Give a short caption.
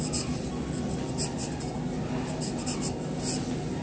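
Pencil sketching on sketchbook paper: faint, short scratchy strokes repeated again and again, over a low steady hum.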